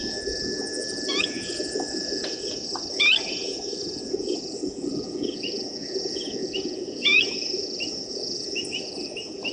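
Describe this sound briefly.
Night insect chorus trilling steadily.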